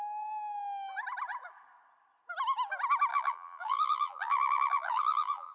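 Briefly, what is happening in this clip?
An animal calling: two long, steady pitched calls, each rising slightly in pitch.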